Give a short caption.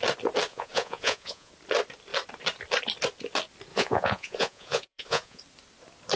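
Close-miked chewing of a mouthful of budae-jjigae: rapid wet, crunchy mouth clicks in long runs.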